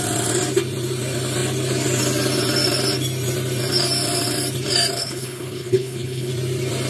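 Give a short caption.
Bandsaw running with a steady motor hum while its narrow blade cuts through a thick wooden block, a rasping cut that swells and fades as the wood is fed into the blade and eased back.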